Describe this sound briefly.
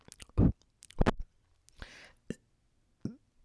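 Mouth sounds made right against a small lavalier microphone: scattered wet clicks, pops and lip smacks with short quiet gaps.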